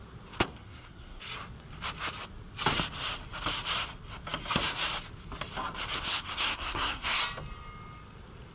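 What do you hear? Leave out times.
Perforated stainless steel pizza peel scraping and sliding across the oven's baking stone in repeated bursts as the pizza is lifted, turned and slid back in.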